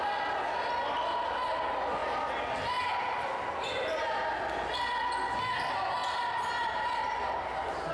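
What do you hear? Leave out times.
Basketball game in a gymnasium: a ball bouncing on the hardwood court under steady spectator chatter that echoes around the hall.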